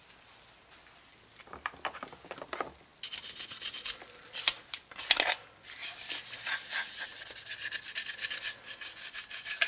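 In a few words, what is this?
toothbrush scrubbing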